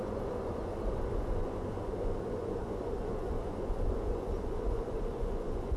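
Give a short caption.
Steady low outdoor rumble.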